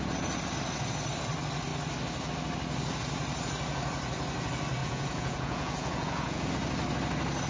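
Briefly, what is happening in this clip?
Home-built bandsaw mill running steadily as its blade saws lengthwise through a short teak log, the hiss of the cut swelling and dropping as the log is pushed through.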